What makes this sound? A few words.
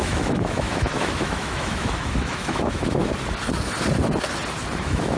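wind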